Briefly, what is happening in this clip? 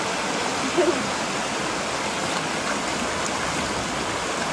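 Steady rushing of a mountain stream.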